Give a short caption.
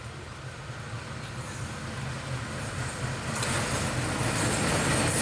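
Diesel locomotive hauling a long passenger train through a station without stopping.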